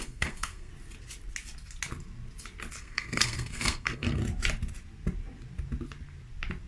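Small folded paper instruction leaflet being unfolded and handled, rustling and crinkling in short scattered crackles.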